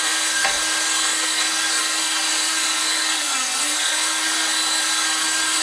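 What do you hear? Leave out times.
Power drill spinning a degasser stick in a bucket of fermented wash, stirring out the dissolved gas before fining.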